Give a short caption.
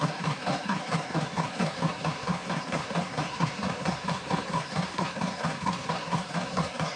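1967 Kenner Jet Action Easy Wash toy dishwasher running at full speed on faucet water pressure: water jets spray inside the plastic dome and spin the dish rack.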